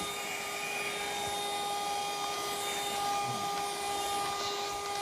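Rechargeable handheld mini vacuum cleaner running steadily: a constant motor whine over a hiss of air.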